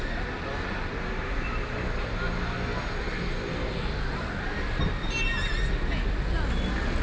Fuxing Road, Shanghai - walking on the Road
Walking on the street, Traffic Sound, Binaural recording, Zoom H6+ Soundman OKM II